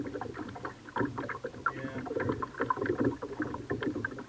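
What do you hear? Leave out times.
Kayak paddling: water splashing and dripping off the paddle blades in a continuous, irregular patter of small splashes.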